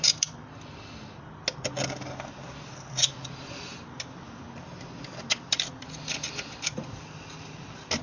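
Carbon deposits being scraped off the combustion chambers of a Morris Minor's cast-iron cylinder head with a small hand tool: metal scratching and rubbing on metal. The scrapes come in scattered sharp strokes at first, then turn into a rapid run of short strokes about seven and a half seconds in.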